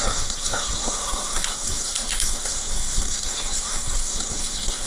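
Small clicks and taps of crossbow parts being handled and fitted, with a quick cluster of sharp clicks about two seconds in, over steady cricket chirring.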